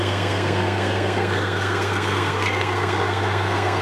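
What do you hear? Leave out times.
Truck-mounted borewell drilling rig running steadily under load while drilling a bore: a loud, continuous machine drone with a strong low hum and a slowly wavering higher tone.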